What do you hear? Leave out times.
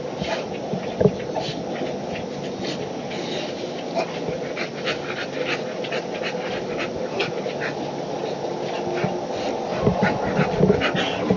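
Bully-breed dogs panting, with scattered clicks and rustling.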